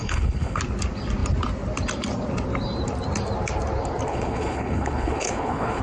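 Irregular light metallic clicks and taps from a stainless hand coffee grinder being handled and opened, over a low steady rumble.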